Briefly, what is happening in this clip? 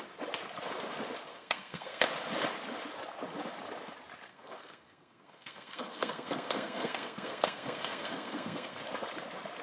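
A young elk splashing about in a shallow pool.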